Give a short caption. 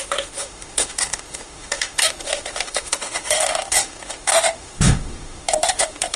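Irregular metallic clicks and scrapes of a snap-off utility knife's blade working against an aluminium drink can.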